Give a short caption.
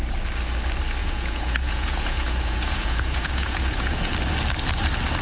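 Leisure (rental) karts racing on a wet track: engine noise under a heavy low rumble and constant crackling.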